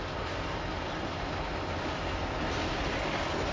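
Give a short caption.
Grain train hauled by Alco diesel locomotive 703 and FQ03 passing close by.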